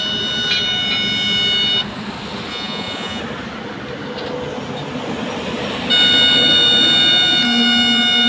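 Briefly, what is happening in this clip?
Heavy highway traffic, with lorries passing and a steady rush of tyres and engines.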